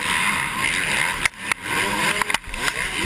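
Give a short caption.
Motocross bike engines held at high revs at the starting gate.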